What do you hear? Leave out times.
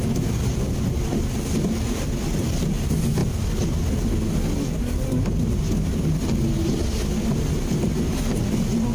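Steady low rumble of a Mitsubishi Mirage's engine and tyres on a wet road, heard from inside the cabin.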